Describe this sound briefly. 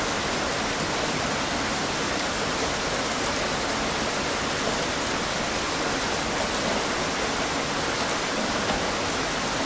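Steady rain, a dense and even hiss with no breaks or single drops standing out.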